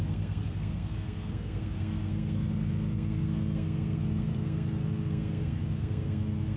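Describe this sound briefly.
Lawn mower engine running steadily while mowing overgrown grass.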